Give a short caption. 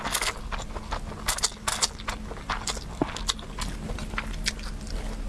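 Close-miked noodle eating.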